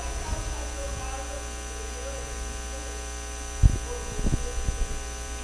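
Steady mains hum from the sound system, with a woman's voice faintly reading a Bible verse aloud off-microphone. About three and a half seconds in, a loud low bump and a few smaller knocks on the handheld microphone.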